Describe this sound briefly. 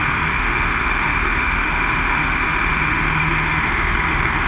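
Piston engine and propeller of a light single-engine aircraft running steadily in flight, heard from inside the cockpit.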